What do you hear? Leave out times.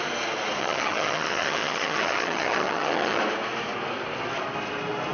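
FG-1D Corsair with its R-2800 radial engine and F/A-18C Hornet with its twin turbofans flying past together in formation.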